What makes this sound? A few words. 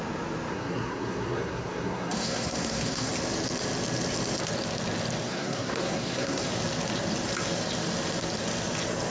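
sizzling meat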